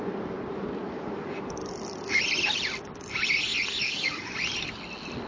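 Spinning reel's drag buzzing as a hooked bass takes line, in two bursts of high squealing, a short one and then a longer one, with a brief pause between.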